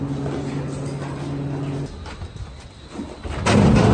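Cardboard boxes and trash thrown into a metal dumpster, with a loud crash near the end. Before it, a steady low hum for about two seconds.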